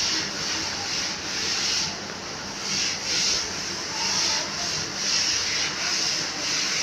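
Soft rubbing swishes close to the microphone, repeating about one to two times a second.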